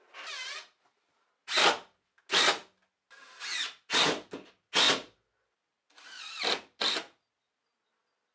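Cordless drill-driver running in about eight short bursts, its pitch rising and falling within each, as it works into Fermacell gypsum-fibre wall panels.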